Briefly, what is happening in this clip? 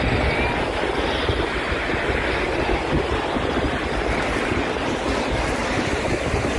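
Wind buffeting the microphone: a steady rushing noise with uneven gusty swells at the bottom.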